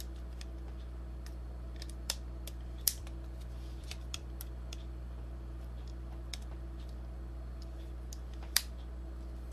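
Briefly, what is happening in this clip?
Scattered small clicks and taps of plastic and metal DVD drive parts being handled and fitted together.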